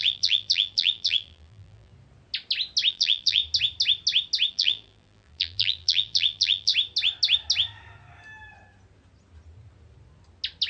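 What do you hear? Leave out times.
Caged prinia singing loudly.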